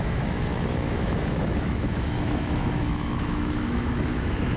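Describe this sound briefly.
Bristol 250 Classic motorcycle riding at road speed: steady wind rush over the handlebar-mounted camera's microphone, mixed with the bike's engine and road noise.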